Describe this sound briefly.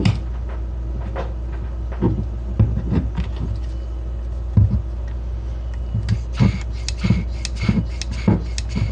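Hand vacuum pump with gauge being fitted to a VW D-Jetronic MAP sensor and squeezed to draw vacuum on it.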